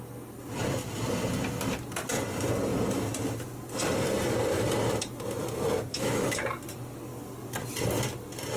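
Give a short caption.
Irregular bursts of rustling and handling noise, some with sharp knocks, over a steady low hum.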